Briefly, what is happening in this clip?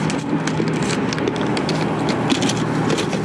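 Steady road noise and low engine rumble of a moving vehicle, with scattered rattles and knocks throughout.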